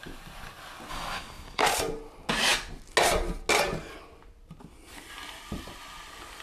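Drywall taping knife scraped hard against the edge of a metal mud pan four times in quick succession, about one and a half seconds in, cleaning joint compound off the blade. Faint scraping of the knife along the wall before and after.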